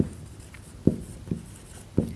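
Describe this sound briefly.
Felt-tip marker writing on a whiteboard: an irregular run of short strokes and taps as letters are written.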